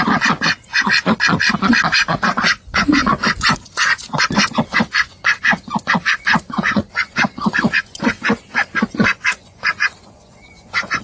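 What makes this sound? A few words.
duck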